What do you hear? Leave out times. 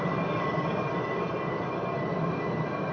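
Narrow-gauge railway carriages rolling past close by: a steady rumble and rattle of wheels on the rails, with faint high wheel squeal coming and going as they take the curve.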